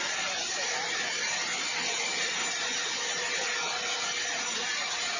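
Large horizontal band sawmill blade cutting lengthwise through a big log: a steady hiss of sawing over a faint, even machine hum.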